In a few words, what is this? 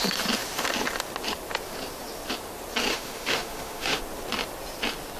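footsteps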